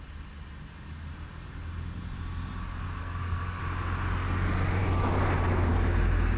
水璉村, Shoufeng Township - Cicadas sound
Cicadas sound, Traffic Sound, Birdsong, Very hot days
Shoufeng Township, 花東海岸公路, 28 August 2014